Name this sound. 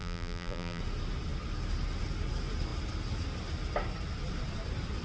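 stall ambience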